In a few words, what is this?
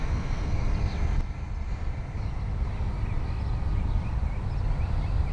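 RC airplane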